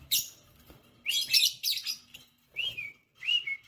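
Lovebirds chirping in short, sharp, high calls: one at the start, a quick cluster about a second in, then two separate calls near the end that dip in pitch.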